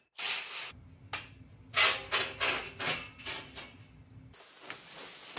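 Knocks and clatter of tools and bolts on a dirt bike's shipping crate as it is taken apart, roughly three knocks a second, over a low rumble that stops near the end.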